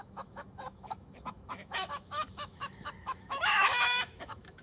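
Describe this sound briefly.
Hen clucking and squawking.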